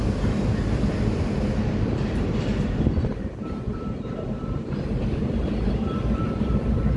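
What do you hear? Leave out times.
Goods wagons of a train hauled by an S8 diesel multiple unit power car rolling past slowly, making a steady rumble of wheels on the rails with a low diesel drone underneath.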